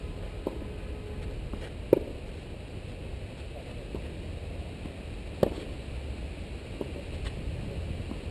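Tennis ball struck by rackets in a rally on a clay court: two sharp pops, about two and about five and a half seconds in, with fainter hits and ball bounces between them, over a steady low background noise.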